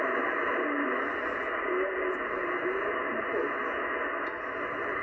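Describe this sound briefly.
Shortwave receiver's speaker playing the RAF Volmet aviation weather broadcast on 5450 kHz in upper sideband: a weak voice through steady static, clipped at the top like telephone audio.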